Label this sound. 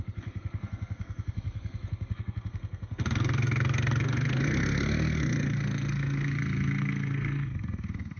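vehicle engine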